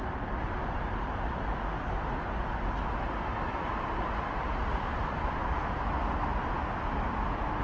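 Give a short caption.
Steady city street traffic.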